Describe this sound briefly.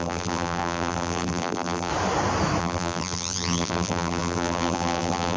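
Steady roadside traffic and vehicle noise.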